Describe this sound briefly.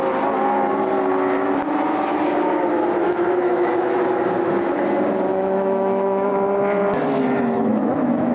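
Several GT race cars' engines running hard, the engine notes rising and falling as they accelerate and change gear, with a few abrupt changes in pitch.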